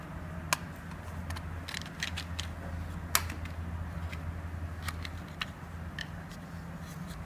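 Light plastic clicks and taps from handling opened solar power bank casings, their solar-panel lids lifted and the units moved about, with two louder knocks, one about a second in and one about three and a half seconds in. A faint steady low hum lies underneath.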